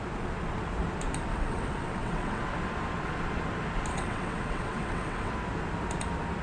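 Computer mouse button clicking: three quick double clicks, a couple of seconds apart, over a faint steady hiss with a thin steady tone underneath.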